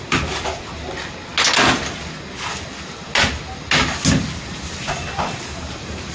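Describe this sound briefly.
Machete blade chopping into a coconut's fibrous husk on a wooden block.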